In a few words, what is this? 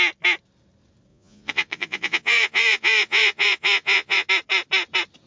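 duck call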